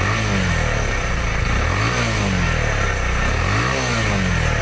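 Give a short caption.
Kawasaki Z125 PRO's 124 cc single-cylinder engine idling steadily.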